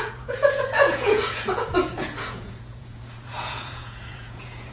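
A sharp knock or clap right at the start, then a person chuckling and laughing with audible breaths for about two seconds, fading to quieter breathing and murmurs.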